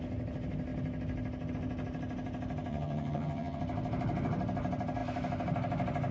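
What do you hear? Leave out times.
Engine of a concrete mixer running steadily during a slab pour.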